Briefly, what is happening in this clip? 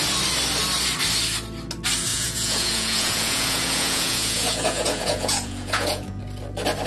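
Hand saw cutting into the edge of 18 mm plywood, cutting a narrow slot for a shelf.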